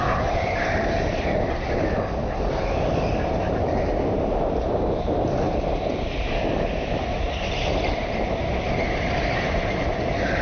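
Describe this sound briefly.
Go-kart running at racing speed, heard from on board: continuous engine and tyre noise that swells and eases through the corners.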